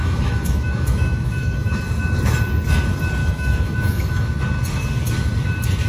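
Intermodal freight train of semi-trailers on spine cars rolling past: a steady low rumble of steel wheels on rail with scattered clicks and clanks, and a thin steady high tone running through it.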